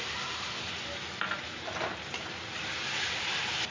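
Tomato purée sizzling in hot oil in a steel kadhai, stirred with a steel spatula. The sizzle cuts off suddenly near the end.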